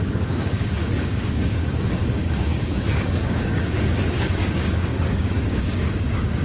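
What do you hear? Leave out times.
Freight cars of a Union Pacific manifest train rolling past: a steady, loud low rumble of steel wheels on rail, with faint clicks of wheels over the rail joints.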